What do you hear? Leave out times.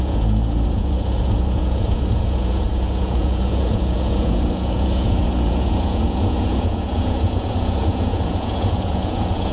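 Freshly rebuilt 2180cc Volkswagen air-cooled flat-four aircraft engine running steadily on a test stand during its warm-up run, at an even speed without revving.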